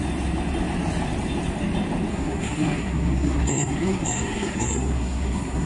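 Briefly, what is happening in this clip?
Mercedes-Benz 917 truck's diesel engine running at low speed as the truck moves slowly over rough ground, a steady low rumble that swells a little now and then.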